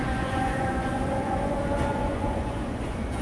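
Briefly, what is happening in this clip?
Steady city street traffic: a bus and cars running on a wet road, with a faint engine whine over the rumble and hiss of tyres.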